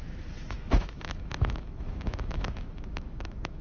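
Steady low rumble of a vehicle's cabin, with a string of small clicks and knocks close to the microphone, the loudest thump about a second in and another a little after.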